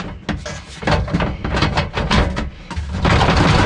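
Metal RV furnace housing being handled and pushed into its cabinet opening: an irregular run of sharp clicks, knocks and scrapes, busiest near the end.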